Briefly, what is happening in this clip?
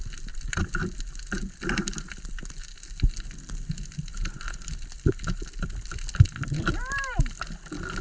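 Underwater sound picked up by a diver's camera over a reef: many irregular sharp clicks and knocks over a steady water noise.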